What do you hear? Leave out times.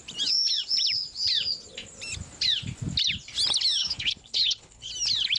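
Bar-winged prinia (ciblek) singing a fast, continuous run of high chirping notes, with short pauses between runs, while its wings flutter and thump in the cage.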